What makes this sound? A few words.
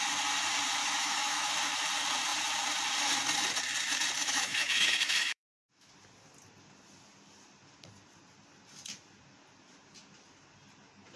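blender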